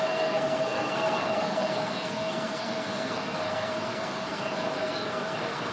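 De Havilland Canada Dash 8 Q400 turboprop moving along the runway: a steady engine whine over an even hiss.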